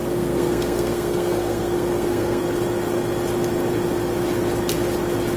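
A steady, even-pitched hum with a low haze of room noise, over which a plastic spatula spreads thick cream cheese filling in a foil pie tin, giving a few faint clicks near the end.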